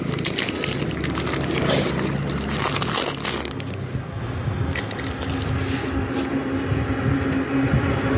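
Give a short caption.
Motorcycle engine idling.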